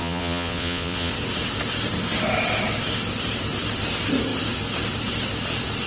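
Milking machine pulsators in a sheep and goat milking parlour, hissing in an even rhythm of about two to three pulses a second over a steady vacuum hiss.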